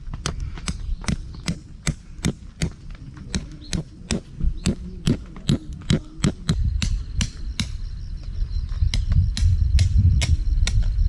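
Hammer driving a metal tent stake into the ground: about twenty sharp strikes at roughly three a second, which stop about six and a half seconds in and give way to a low rumble.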